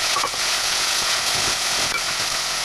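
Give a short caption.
Chopped onions, bell pepper and dried tomatoes frying in oil in a stainless steel pot, a quiet steady sizzle, with scattered light clicks and scrapes of a wooden spoon stirring against the pot.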